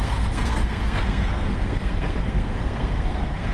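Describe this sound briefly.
Freight cars, covered hoppers and boxcars, rolling past close by: a steady loud rumble of wheels on rail.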